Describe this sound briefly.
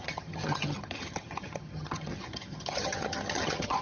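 Cardboard blind box being opened by hand: flaps and a paper insert folded back and a plastic-wrapped figure handled inside, giving a run of sharp clicks, crackles and crinkling rustles.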